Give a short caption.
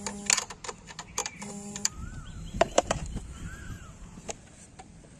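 Hand tools and small metal motorcycle parts clinking and tapping in scattered sharp clicks as parts are fitted.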